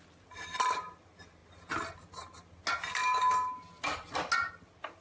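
Stainless steel cookware clanking: about five sharp metal knocks as the pressure cooker, its lid and a utensil are handled in a steel tub, one of them about three seconds in ringing on briefly.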